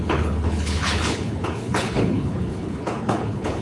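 Chalk writing on a chalkboard: a quick, irregular series of short scratchy strokes and taps as letters are written.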